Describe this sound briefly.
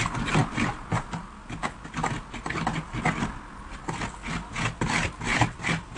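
Metal spoon stirring a stone-powder casting mix in a plastic tub, making quick repeated scrapes and taps against the tub.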